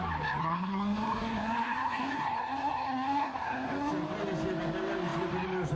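A drift car's engine revving hard, its pitch climbing and dropping with the throttle, while the tyres skid and squeal through a slide.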